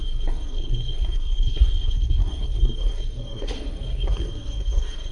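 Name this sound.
Geiger counter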